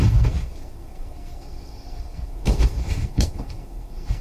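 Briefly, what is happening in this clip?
Cardboard boxes of a Panini Immaculate Baseball hobby box being opened and handled on a tabletop close to the microphone.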